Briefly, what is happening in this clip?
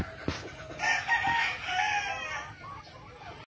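Gamefowl roosters crowing.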